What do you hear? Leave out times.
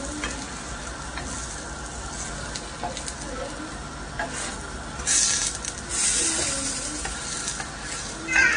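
Chicken wraps sizzling in oil in a frying pan as they are turned with a plastic spatula.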